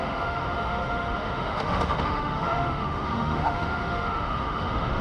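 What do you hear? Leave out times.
Electric RC monster truck driving on pavement, heard from its onboard camera: a steady motor whine over the rumble of the tyres rolling, with busy street noise behind.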